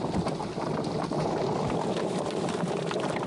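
Rotary drum chicken plucker running: a steady motor hum with fast, irregular knocking and slapping as a scalded bird is spun against the rubber plucking fingers.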